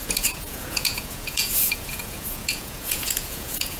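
Wooden double-pointed knitting needles clicking and tapping against each other while stitches are knitted in the round: a string of light, irregularly spaced clicks.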